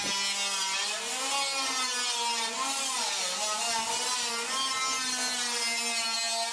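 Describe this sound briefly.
Angle grinder cutting into a steel 55-gallon drum, its motor whine dipping and recovering in pitch as the wheel bites into the metal.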